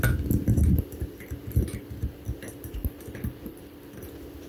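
Cat working at the lid of a ceramic treat jar with its teeth and paws: faint clinks and knocks of the lid, several in the first second and a sharper single one about three seconds in.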